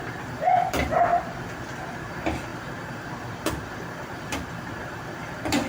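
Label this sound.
ladle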